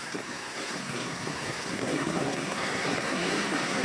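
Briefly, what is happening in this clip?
Steady rain falling on a barn's metal roof, with about five separate knocks and thuds as a wooden pallet and heavy rubber mats are dropped onto a steel grid gate.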